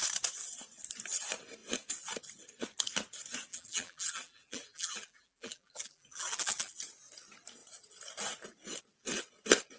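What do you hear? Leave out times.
Hard, frosty shaved ice being bitten and chewed close to the mouth: a rapid, uneven run of sharp crunches and crackles.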